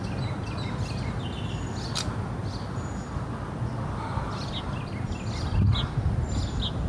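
Small birds chirping here and there over a faint low background, with one sharp click about one and a half seconds in and a short dull thump about five and a half seconds in.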